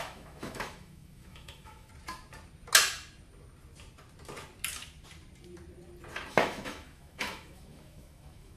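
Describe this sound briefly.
Scattered clicks and knocks of a CRT television's circuit boards, connectors and cables being handled and set back into place.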